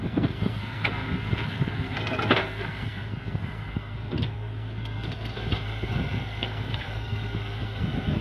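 Hyundai crawler excavator's diesel engine running steadily with a low hum while it digs wet mud, with scattered short knocks and clunks from the working arm and bucket.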